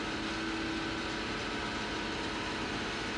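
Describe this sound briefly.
Diesel engine of a crawler crane on a barge, running steadily as the crane holds and slowly lowers a steel sheet pile.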